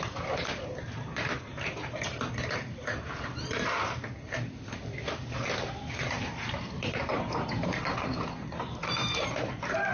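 Cats and kittens eating dry kibble from a plastic bowl: faint, irregular crunching and clicking. Near the end come several short animal calls that bend in pitch.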